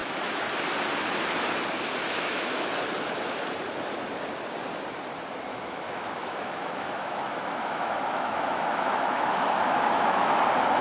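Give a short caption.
Airbus A320-232's IAE V2500 jet engines at idle thrust as the airliner taxis and lines up on the runway.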